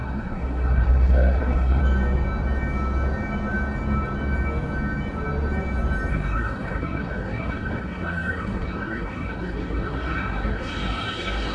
Rijeka, Croatia, ShopAlarm - StreetSundayAlarm - AWARE - Loud part from 1:30